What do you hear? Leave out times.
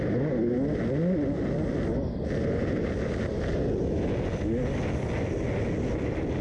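2001 Honda CR250R's single-cylinder two-stroke engine being ridden hard, its pitch rising and falling as the throttle is worked, with a dense rushing noise underneath.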